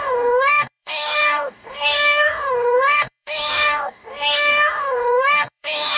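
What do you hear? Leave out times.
A short clip of high, pitched calls that waver and dip in pitch, looped over and over.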